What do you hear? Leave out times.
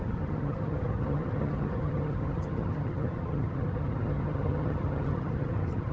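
Steady cabin noise inside an Airbus A319 airliner: a low engine drone with a rushing noise over it, unchanging throughout.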